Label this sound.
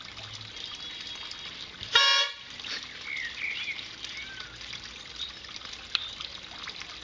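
air horn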